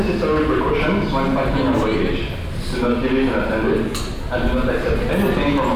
nizza, airport, terminal 1, arrival
in the public arrival area of nizza airport, baggage transportation, steps, voices and announcements
soundmap international: social ambiences/ listen to the people in & outdoor topographic field recordings